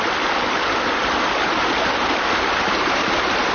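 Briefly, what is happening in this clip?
Steady sound of falling, splashing water, like a small rock waterfall spilling into a pool, growing louder and softer several times.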